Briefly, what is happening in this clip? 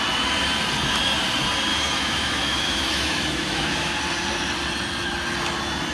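Roomba robot vacuum running on a rug: a steady whir of its suction motor and brushes.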